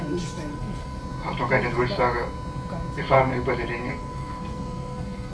Neustadt-Nord, Köln, Deutschland - Eine Krähe hackt der anderen kein Auge aus
Two old ladys talk, complaining about neighbours who not clean the staircase properly and the former German president receiving a lifelong payment. Vontage Helge Schneider/Loriot.